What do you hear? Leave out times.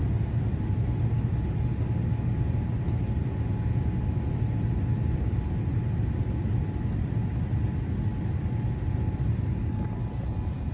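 Steady low rumble of a Boeing 787 Dreamliner's cabin in flight: engine and airflow noise heard from a window seat over the wing, with a faint steady tone through the first part.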